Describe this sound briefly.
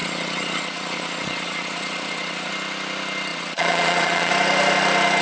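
Small gasoline engine running steadily, driving the injector's pump, with an even hum.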